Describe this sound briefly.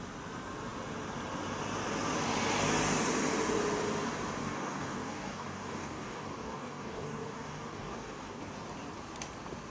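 Street ambience with a car passing by.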